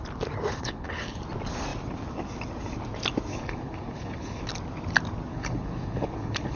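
A person chewing a mouthful of poutine (fries with cheese curds and gravy) close to the microphone, with scattered small wet clicks.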